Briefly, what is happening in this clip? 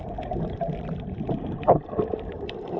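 Muffled underwater sound recorded by a submerged camera: a continuous wash of water with gurgling and bubbles.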